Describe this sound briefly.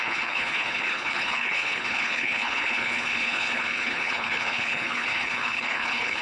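Holmer Terra Variant 600 self-propelled slurry applicator heard from inside its cab: the engine and drivetrain running at a steady speed, an even drone with a constant low hum under it.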